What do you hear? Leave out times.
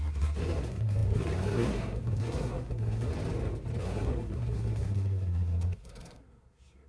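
V8 drag-car engine turning over on the starter without staying running.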